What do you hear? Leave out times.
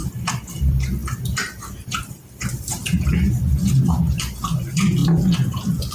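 Close-up eating sounds: wet chewing and lip smacks, with soft squishes of fufu and stewed meat being pulled apart by hand, as irregular short smacks and clicks.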